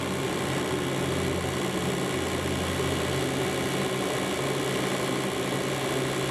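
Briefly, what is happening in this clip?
Gas furnace's draft inducer motor running with a steady mechanical hum and several fixed tones, during a start-up attempt.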